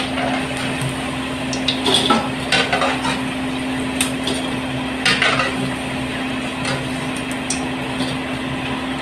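A metal ladle clinking and scraping against a pan of hot frying oil as battered quail eggs are scooped out, with sharp knocks about half a second, two, two and a half and five seconds in. Under it the oil fries with a steady hiss, along with a steady low hum.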